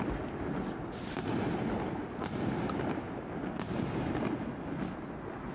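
Aerial fireworks shells bursting: sharp bangs about a second apart over a continuous rumble of overlapping reports.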